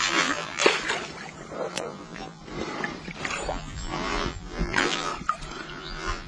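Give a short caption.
Water splashing in irregular bursts as a large hooked fish thrashes at the surface.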